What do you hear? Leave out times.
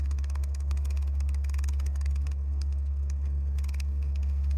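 Curved-blade manual hedge shears snipping through a hedge in quick runs of crisp clicks, broken by short pauses, over a steady low hum.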